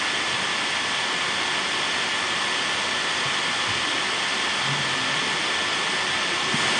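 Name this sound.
room tone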